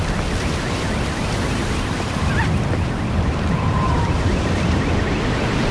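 Strong storm wind blowing in heavy, continuous gusts.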